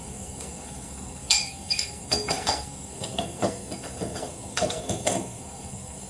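Metallic clinks and clanks of a steel pipe wrench being set and turned on a Tao Tao 125cc ATV's rear axle shaft at the brake-disc hub. They come in short clusters, the sharpest about one and a half, two and a half and four and a half seconds in.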